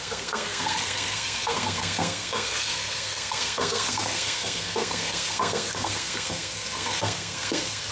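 Chicken, chopped tomatoes and green chillies sizzling in a hot metal pot while a wooden spatula stirs them, with short scraping knocks against the pot every half second to a second over a steady frying hiss.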